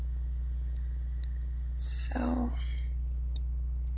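Three faint, sharp clicks spaced irregularly, from a computer mouse and keyboard as a spreadsheet formula is edited. A brief murmured breath comes about halfway through, over a steady low hum.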